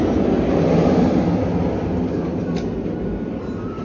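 Rumble of a steel roller coaster train running along its track, swelling about a second in and then fading.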